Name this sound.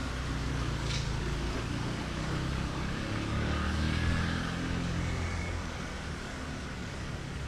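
vehicle engine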